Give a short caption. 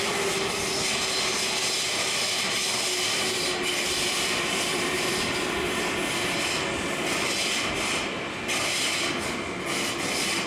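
Electric commuter trains on the Tobu Skytree Line passing each other: a steady rumble of wheels and rail-joint clacking.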